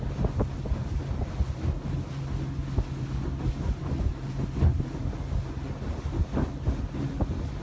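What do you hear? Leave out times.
A small motorboat's engine running with a steady hum, with wind buffeting the microphone.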